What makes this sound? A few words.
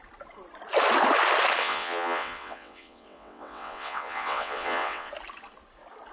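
sea waves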